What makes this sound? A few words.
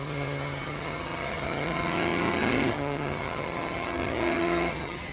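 car engine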